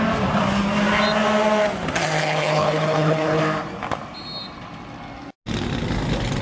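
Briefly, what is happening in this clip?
Race car engines at speed: a first car's engine climbs in pitch.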